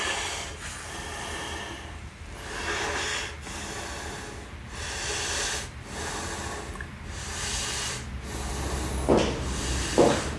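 A person breathing heavily and slowly, about one breath every second and a quarter, with a few short sharper sounds near the end.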